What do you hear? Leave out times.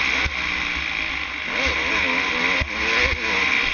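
Dirt bike engine under way, its pitch rising and falling again and again as the rider works the throttle, over a steady low wind rumble on the bike-mounted microphone.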